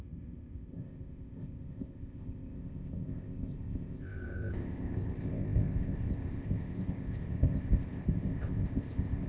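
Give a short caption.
Intercity train running at speed, heard from inside the carriage: a steady rumble of the wheels on the track.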